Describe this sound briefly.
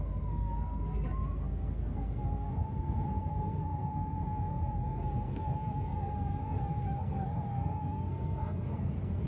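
Jet airliner cabin noise during takeoff: the engines at takeoff power give a loud, steady rumble.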